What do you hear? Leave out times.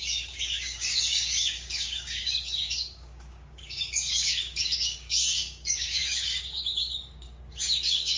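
Fischer's lovebirds chattering with shrill, high-pitched squawks in near-continuous bursts broken by short pauses, over a steady low hum.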